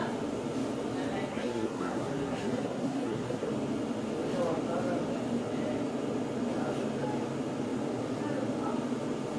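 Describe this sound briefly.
Loud, steady roar from a bakery's brick bread oven, with its flame burner and extractor hood running, and indistinct voices underneath.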